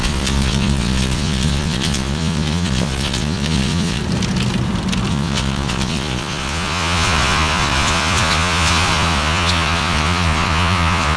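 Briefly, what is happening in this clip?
Hail pelting the car and the wet pavement through an open car window: a dense, steady patter made of many small ticks.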